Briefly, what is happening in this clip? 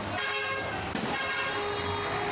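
Truck horns blaring in repeated blasts.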